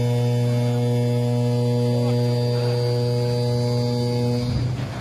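Ship's horn sounding one long steady blast at a single low pitch, which cuts off about four and a half seconds in.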